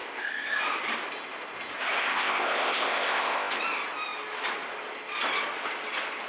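Railway tank wagons rolling slowly past on worn track, wheels clacking and knocking over rail joints with a few short, high squeals. Loudest about two and a half seconds in.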